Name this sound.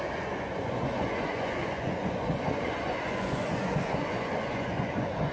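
train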